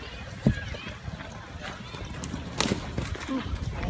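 Horse hooves thudding on arena dirt, with a few sharper knocks, under faint voices of onlookers.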